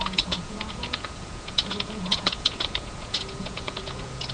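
Typing on a computer keyboard: quick, irregular keystroke clicks in short runs with brief pauses between.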